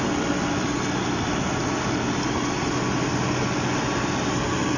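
Ford 6610 tractor's four-cylinder diesel engine running steadily under load, hauling sacks of rice through mud.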